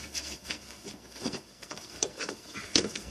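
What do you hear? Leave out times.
Plastic air filter housing and rubber intake duct being worked loose by hand: irregular clicks, scrapes and light knocks of plastic and rubber.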